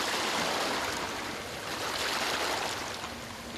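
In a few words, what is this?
sea waves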